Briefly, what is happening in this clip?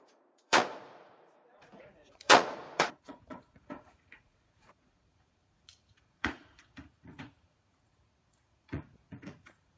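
Rifle shots at a shooting range: about fourteen sharp shots at irregular intervals, each trailing off in echo.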